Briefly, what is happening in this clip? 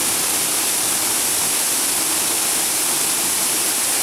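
Waterfall crashing into its plunge pool, heard up close: a steady, loud, hissing rush of falling water.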